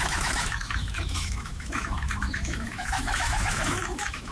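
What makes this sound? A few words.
pigeon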